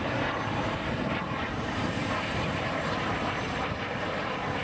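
An Airbus Helicopters EC145 T2 flying past, its main rotor and twin Arriel 2E turboshaft engines making a steady, even rotor-and-turbine noise.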